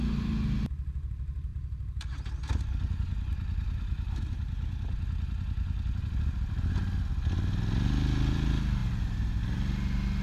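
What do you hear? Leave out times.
Quad bike (ATV) engine running under way.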